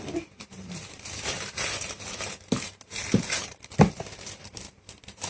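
Cardboard phone packaging being handled: soft rustling and scraping with a few light taps as the box and its lid are moved and opened.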